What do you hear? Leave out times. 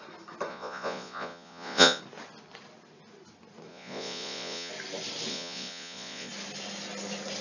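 Chow chow puppy chewing and gnawing on a fleece-lined slipper: small irregular scratchy clicks.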